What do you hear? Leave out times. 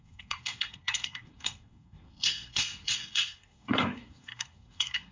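Sharp metallic clicks of a hand tool working the sump pan bolts in short runs of three or four, as the bolts are cracked off and brought back to a light nip.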